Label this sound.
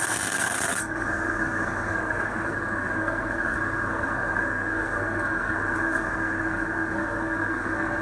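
welding arc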